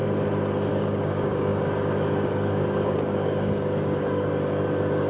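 Honda Click 125 scooter's single-cylinder engine running at a steady cruising speed, a constant even hum with no change in pitch, over a steady rush of wind and road noise.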